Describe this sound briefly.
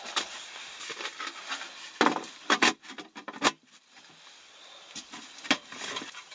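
Handling noise as a portable gas heater is lifted and its case opened: irregular rubbing and rustling.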